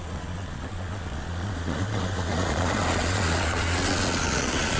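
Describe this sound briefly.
A bus approaching on a snowy road and passing close by.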